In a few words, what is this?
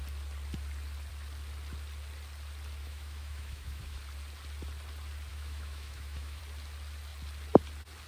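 river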